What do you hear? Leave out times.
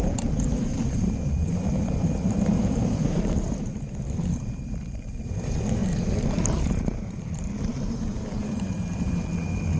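A motorized LEGO train running on plastic track, its motor and wheels making a steady rumble with a wavering whine.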